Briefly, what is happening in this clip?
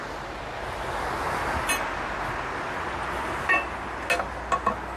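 Sharp metal clanks and knocks, about nine of them at uneven spacing, as the steel bead bar of a Harbor Freight manual tire changer is set onto the centre post and levered around the rim to work a tire's bottom bead off the wheel.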